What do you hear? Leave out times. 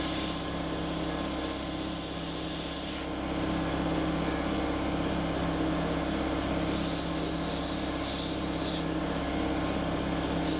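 Air compressor motor running steadily.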